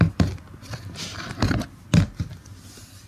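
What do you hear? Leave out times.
Irregular clicks, taps and rustling scrapes of something being handled close to the microphone.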